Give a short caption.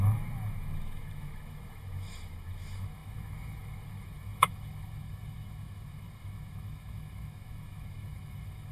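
Supercharged 6.2-litre LSA V8 of a Cadillac CTS-V coupe with aftermarket Stainless Works and Borla exhaust, heard from inside the cabin, idling with a steady low rumble.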